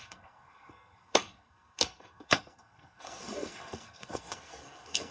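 Cardboard box of an inflatable kayak being handled and opened: three sharp snaps close together about one and a half to two and a half seconds in, then a stretch of cardboard scraping and rustling.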